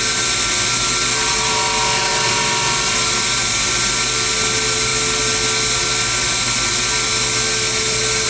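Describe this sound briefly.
Sherline mill spindle running with a steady whine.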